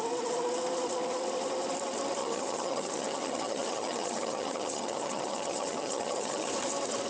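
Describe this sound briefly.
Electric Razor go-kart motor whining as the kart picks up speed.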